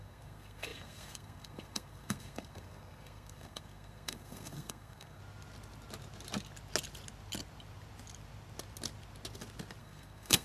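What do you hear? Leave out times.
A pocket knife slitting packing tape on a cardboard box, with scattered clicks, taps and short scrapes as the cardboard is handled.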